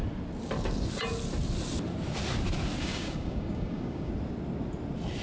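Wind buffeting the microphone, with surf washing in the background and a brief squeak about a second in.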